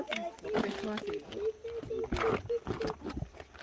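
A knife cutting into the soft top of a felled oil palm trunk: a few short slicing, scraping strokes, one longer scrape about halfway through. The cuts shave the tapping hole clear so the sap can flow again. A voice-like droning tone runs underneath.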